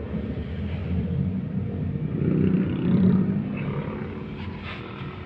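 Car engine running and the car moving off, heard from inside the cabin as a steady low rumble that swells about three seconds in and then eases.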